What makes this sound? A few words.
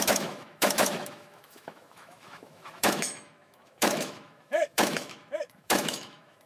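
rifle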